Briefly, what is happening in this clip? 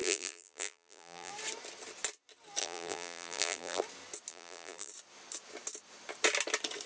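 Irregular small plastic clicks and clatter: orange T-shaped tile spacers being picked from a plastic tub and pushed into the joints between porcelain floor tiles, with the odd tile-on-tile clink.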